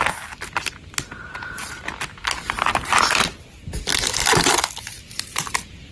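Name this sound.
plastic wrapper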